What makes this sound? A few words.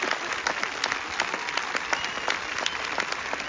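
crowd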